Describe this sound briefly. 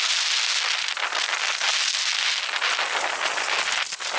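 Garden hose spray wand spraying water onto green bean plants on a trellis.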